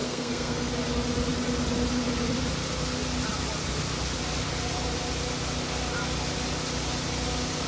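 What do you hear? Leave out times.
Hydraulic excavator's diesel engine running as it tips a bucket of wet concrete.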